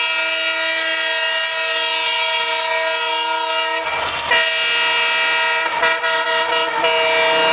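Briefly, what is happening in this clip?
WDM3A diesel locomotive's multi-note air horn honking almost without pause as the train approaches at speed, with only brief breaks.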